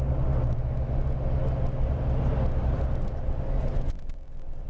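Bus engine and tyre noise inside the cabin at highway speed: a steady low rumble with road hiss over it. The hiss drops away about four seconds in while the rumble carries on.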